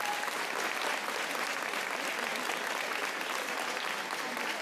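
Audience applauding in a gymnasium: dense, steady clapping from many hands, with some cheering and voices mixed in.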